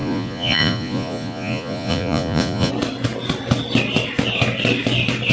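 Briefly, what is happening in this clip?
Hand tapping the side of a metal mesh sieve of flour held over a glass mixing bowl.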